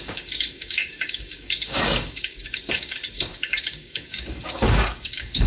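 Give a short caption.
Fresh curry leaves and fennel seeds spluttering in hot oil in a metal uruli. A faint hiss grows slowly.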